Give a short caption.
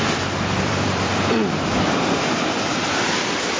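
Heavy storm-driven surf: waves crashing over a seawall and surging up the shore in a continuous rush. Wind buffets the microphone.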